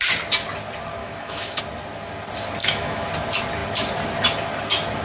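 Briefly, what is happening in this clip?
Scattered sharp clicks and smacks from eating snow crab legs by hand: shell being picked apart and the mouth working on the meat and fingers.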